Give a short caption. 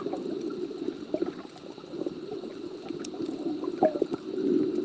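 Underwater sound from a camera held below the surface: muffled, swelling sloshing and gurgling of water moving around the camera, with scattered sharp clicks.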